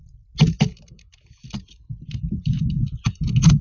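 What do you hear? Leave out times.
Tokyo Marui MWS gas blowback airsoft rifle firing single shots. Each shot is a sharp clack of the gas-driven bolt cycling, several in all at uneven intervals.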